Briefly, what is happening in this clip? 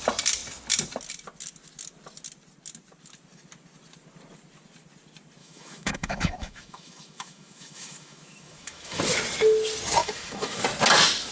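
Scattered clicks, taps and clinks of hand tools against metal car parts, in irregular clusters with stretches of silence between.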